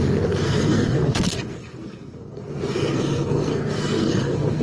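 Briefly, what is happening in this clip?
A buffalo being hand-milked: streams of milk squirting repeatedly into a steel bucket.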